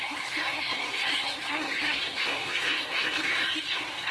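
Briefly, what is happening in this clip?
Milk squirting from a cow's teats into a metal bucket during hand milking, a steady hiss.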